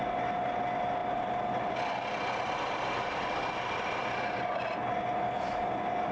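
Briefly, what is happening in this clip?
Floor-standing drill press running steadily with a constant motor whine while its spade bit bores a row of holes in a wooden 2x rail, one after another.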